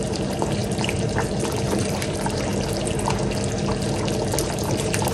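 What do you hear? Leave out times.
Thick peanut butter soup simmering in a pot, bubbling with many small pops over a steady low hum.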